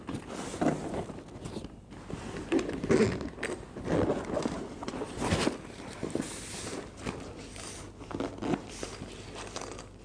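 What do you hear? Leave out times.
Handling noise from a padded fabric drone carrying case being opened and its lid lifted: irregular rustling and scraping with scattered clicks and light knocks.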